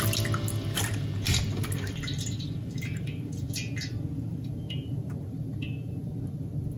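Water dripping from a plastic colander of freshly washed water spinach as it drains over a sink. The drips are faint and scattered, with a single knock about a second in.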